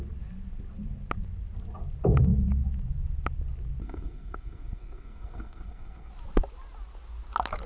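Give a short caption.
Underwater sound of a scuba diver working on a pool floor: exhaled air bubbling up.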